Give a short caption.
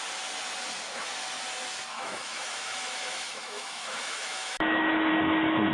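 Vacuum cleaners running. First a soft, airy hiss.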